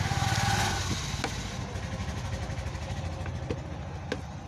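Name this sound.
engine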